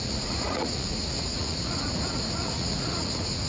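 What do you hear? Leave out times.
Insects buzzing steadily at a high pitch.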